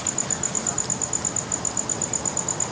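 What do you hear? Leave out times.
Cricket chirping steadily: a high tone pulsing in rapid, even beats without a break, over a low background hiss.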